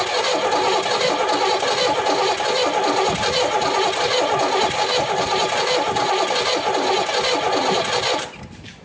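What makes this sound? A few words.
car engine cranking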